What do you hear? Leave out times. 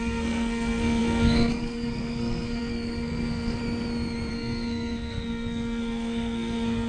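EasyStar RC plane's 2835/16 brushless electric motor and propeller running with a steady high whine, heard from on board.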